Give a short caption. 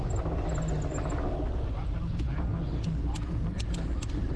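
Wind buffeting a bike-mounted action camera's microphone, with the cyclocross bike rattling and clicking as it rides hard over bumpy grass.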